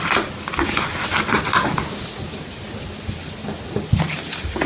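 A sheet of A4 office paper being folded in half and creased by hand: crisp crackles and rustles as the paper bends and fingers press along the fold, thickest in the first two seconds and picking up again near the end.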